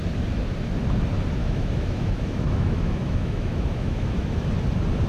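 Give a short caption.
Surf washing onto a sandy beach, with wind rumbling on the microphone.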